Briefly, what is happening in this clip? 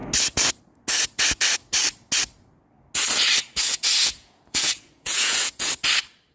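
Compressed-air blow gun blowing dust out of a chainsaw's flywheel fan.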